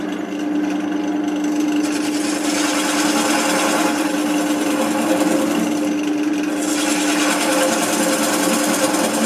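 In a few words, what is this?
wood lathe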